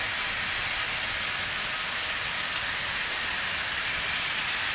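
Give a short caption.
Whole fish and chopped vegetables frying in hot oil in a pan.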